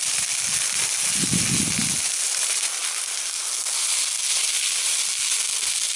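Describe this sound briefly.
Thin burger patties sizzling on a hot grill: a steady hiss flecked with fine pops, with a few soft low thumps.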